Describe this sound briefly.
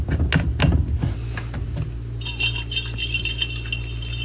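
Large glass bottle holding a liquid perfume mixture being handled.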